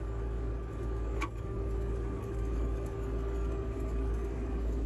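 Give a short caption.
Massey Ferguson 860 combine's engine running steadily, heard from inside the cab.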